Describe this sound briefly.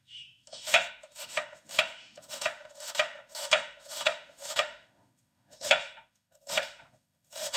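Kitchen knife chopping a red onion on a wooden chopping board.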